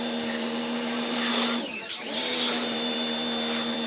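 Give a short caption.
Pressure washer running: a steady motor hum with the hiss of its water jet spraying the car's door.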